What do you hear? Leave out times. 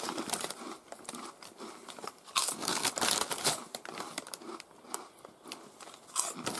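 Crunchy snack chips bitten and chewed, in several spells of crunching, with the foil-lined snack bag crinkling in between.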